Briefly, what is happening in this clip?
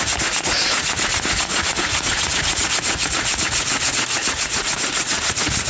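Friction-fire hand drill: a wooden spindle spun fast back and forth between the palms, its tip grinding into a notched hearth board to build an ember.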